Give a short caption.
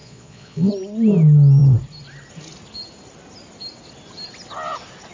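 A lion roaring.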